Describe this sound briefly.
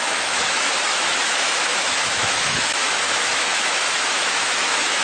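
Tall waterfall pouring into a rock pool: a steady, even rush of falling water that holds the same level throughout.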